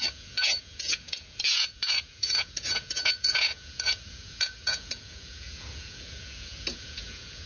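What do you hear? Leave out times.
Metal spoon scraping and clinking against the inside of a mortar in irregular strokes, stirring a pounded clam salad and scooping it out onto a plate. Some strokes leave a short metallic ring.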